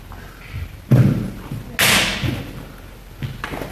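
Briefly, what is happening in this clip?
Naginata players shouting kiai during a bout. Several loud yells sound.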